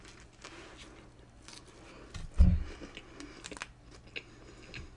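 Close-miked biting into and chewing a cheeseburger: wet mouth sounds and small clicks. A brief low thump about two and a half seconds in is the loudest sound.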